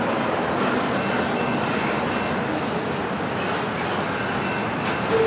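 Double-stack intermodal well cars of a freight train rolling past close by: a steady loud rumble and clatter of steel wheels on rail, with a short squeal near the end.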